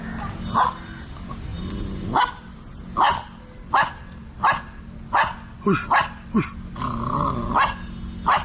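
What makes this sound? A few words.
puppy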